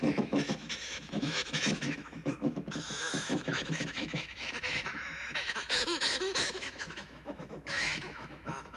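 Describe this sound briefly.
Horror film soundtrack: frantic, rapid panting and snarling sounds with scrapes and knocks, as the wooden fetish doll trapped in a suitcase pushes its knife blade up through the lid.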